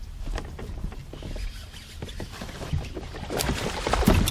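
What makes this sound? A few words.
fish splash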